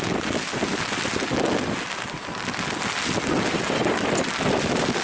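Rain falling steadily, mixed with wind noise on the microphone.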